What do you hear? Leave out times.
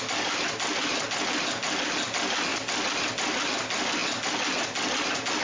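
Monotype composition caster running and casting type from molten antimony–tin type metal. It makes a loud, steady mechanical clatter.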